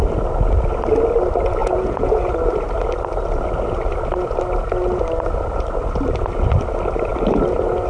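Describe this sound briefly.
Muffled underwater sound picked up through a camera's steel waterproof case: a steady dull rush of water with gurgling, many small clicks and frequent low knocks.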